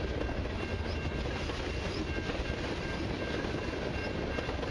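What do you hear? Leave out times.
Freight train cars (tank cars and gondolas) rolling past close by: a steady rumble of steel wheels on rail with clickety-clack over the rail joints. Two faint steady high tones run underneath.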